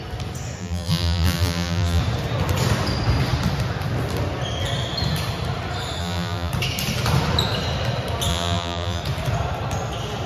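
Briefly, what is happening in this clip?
Volleyballs being hit and bouncing on a gym floor, with repeated sharp smacks, short high squeaks of sneakers and players' voices echoing in the large hall.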